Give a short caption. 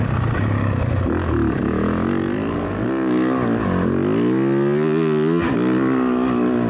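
Motocross dirt bike engine revving hard and backing off over and over, its pitch climbing and dropping as the rider accelerates, shifts and rolls off the throttle.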